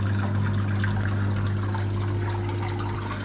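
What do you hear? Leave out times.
Water trickling and splashing steadily into a garden fish pond, over the steady low electric hum of its pump.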